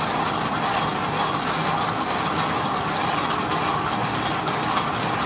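1ZPRESSO K-Plus hand coffee grinder grinding a 15 g dose of beans as its crank is turned, a steady, even grinding noise.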